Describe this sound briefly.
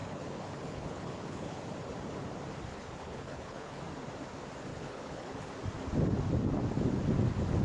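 A steady, even rushing hiss with no distinct events.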